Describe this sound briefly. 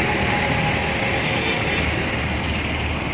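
Scania coach idling with a steady low rumble.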